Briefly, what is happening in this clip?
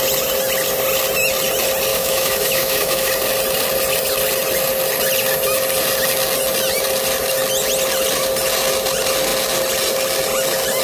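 A 50-watt fiber laser engraving a metal revolver frame: a steady, unchanging hum with an even hiss over it as the beam marks the metal.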